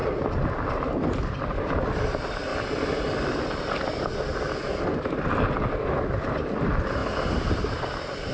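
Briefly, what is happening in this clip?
Trek Farley fatbike ridden along a dirt forest singletrack: its wide knobby tyres rumble and crunch over the trail and the bike rattles without a break, with wind noise on the microphone.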